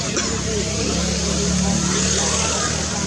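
A motor vehicle's engine running close by: a steady low drone that grows louder toward the middle and eases off near the end, as a vehicle passes. Voices can be heard under it, and there is a single click about three-quarters of half a second in.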